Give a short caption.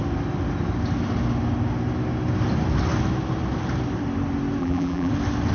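Alexander Dennis Enviro200 bus engine running under way, heard from inside the saloon: a steady drone whose pitch steps a few times.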